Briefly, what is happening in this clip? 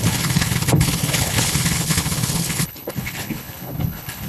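Wet sponge scrubbing the plastic inside of a refrigerator.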